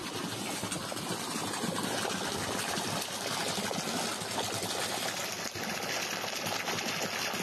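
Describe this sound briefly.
Water rushing and spraying out of an irrigation pipe in a steady roar of noise.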